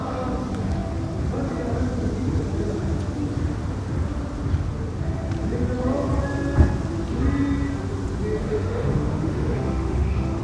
Ljudski vrt Stadium, Mladinska ulica, Maribor, Slovenia - aerobics class
the area around the stadium is very active with sports and physical ativities - from immediately outside the stadium an aerobics class could be heard taking place inside one of the buildings across the street.
14 June 2012